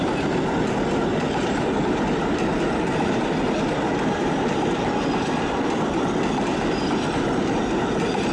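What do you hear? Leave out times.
An R-142A/R-188 subway train runs past close by, its wheels clattering on the rails, with a steady whine over the noise.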